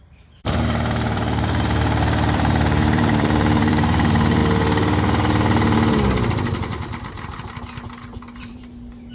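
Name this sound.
lawn mower engine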